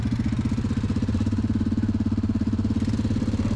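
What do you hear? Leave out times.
ATV engine idling, a steady, rapid putter that holds an even pitch.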